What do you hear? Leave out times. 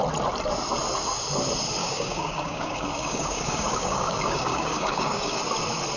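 Scuba regulator breathing heard underwater.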